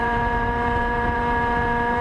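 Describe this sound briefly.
Small two-stroke engine of a Goped gas scooter under way.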